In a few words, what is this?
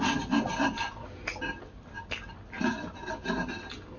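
pork cutlet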